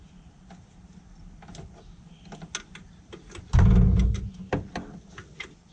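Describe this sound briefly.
Scattered clicks and knocks of hand tools and engine parts being handled during spark plug removal on a Ford F-150's 4.6 V8.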